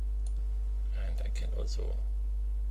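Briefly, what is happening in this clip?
Steady low electrical hum throughout.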